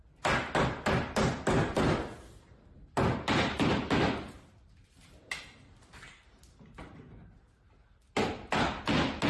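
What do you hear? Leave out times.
A mallet striking PVC pipe and fittings, driving the joints of a pipe panel together, in quick runs of several blows with short pauses between runs.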